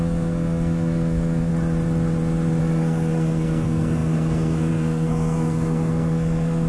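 Motorcycle engine running at a steady speed while cruising, its pitch holding level, with wind rumbling on the bare microphone.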